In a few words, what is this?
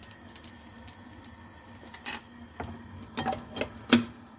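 saucepan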